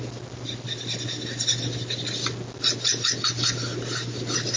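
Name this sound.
paintbrush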